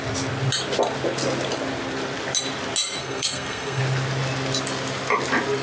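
Sliced hog plums tipped into hot spiced mustard-oil paste in a nonstick frying pan, with a few sharp clinks of the bowl and spoon against the pan over the steady sizzle of the frying.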